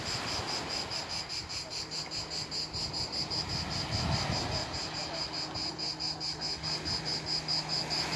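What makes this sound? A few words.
insect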